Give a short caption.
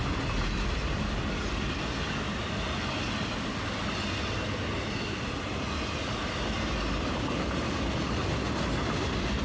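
Cars of a Florida East Coast Railway intermodal freight train rolling past.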